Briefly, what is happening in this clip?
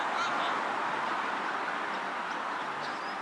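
Steady open-air hiss at a soccer pitch, slowly fading.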